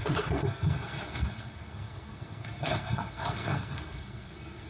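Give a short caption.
Children's clothes being rummaged through and lifted out of a storage box.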